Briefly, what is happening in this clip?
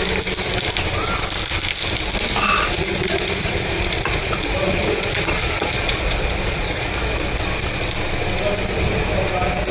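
Bitter gourd slices sizzling as they fry in hot oil in a pan, with a spoon stirring them now and then.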